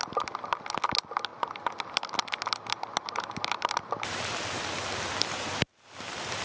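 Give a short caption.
Heavy rain, recorded on a camera's built-in microphone out in the downpour.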